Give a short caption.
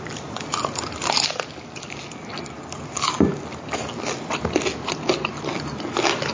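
Close-up crunching and chewing of crispy pata (deep-fried pork knuckle), its crackling skin giving many sharp, irregular crunches.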